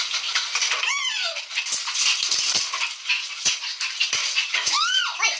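A small pet animal crying in a few high calls that rise and fall in pitch, one about half a second in and more near the end, over rustling and scattered clicks.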